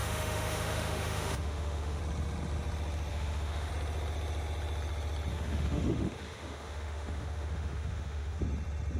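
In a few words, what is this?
garden tractor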